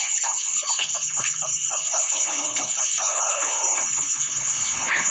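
Ko shamo bantam pullets clucking in short, repeated soft notes, over a steady high-pitched whine. One sharp, louder sound stands out near the end.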